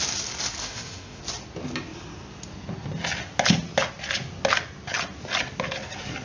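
A plastic bag rustles as bait dough is worked into it, then a quick run of short scrapes as leftover dough is scraped from a plastic bowl.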